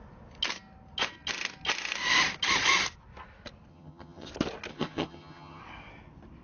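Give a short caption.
Cordless impact wrench running in short bursts on brake caliper bolts.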